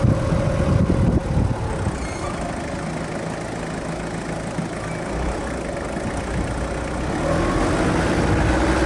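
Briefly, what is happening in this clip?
Suzuki Grand Vitara's 2.0 turbodiesel engine running as the vehicle drives slowly over a rough dirt track, its hum shifting pitch several times as throttle and speed change.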